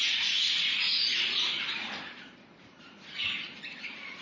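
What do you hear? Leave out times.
A flock of budgerigars chattering, warbling and squawking together in a steady, dense din.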